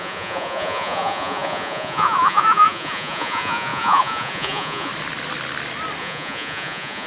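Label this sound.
voices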